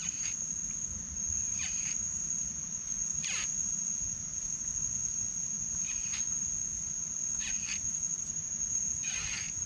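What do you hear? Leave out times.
Insects droning steadily on one high-pitched note.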